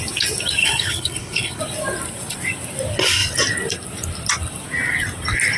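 Two cats eating wet food from steel bowls: small wet chewing and licking clicks, with one sharp click a little past halfway.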